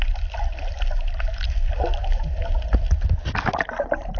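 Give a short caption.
Water noise picked up by a camera held underwater while snorkelling.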